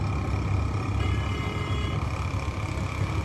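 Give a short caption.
CNG auto-rickshaw riding along, heard from inside the cab: its small engine running with a steady low rumble.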